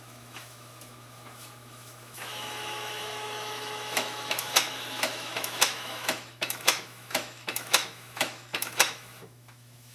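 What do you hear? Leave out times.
Canon Pixma TS3720 inkjet printer making a copy, its first job after setup.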